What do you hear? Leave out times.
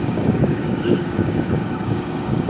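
Diesel locomotive's engine running with a deep steady drone as it pulls a passenger train slowly away from the platform, with many uneven low thumps over it.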